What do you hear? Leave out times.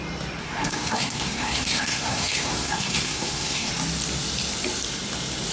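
Food sizzling in hot oil in a cooking pan.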